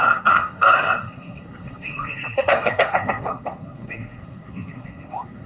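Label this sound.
chicken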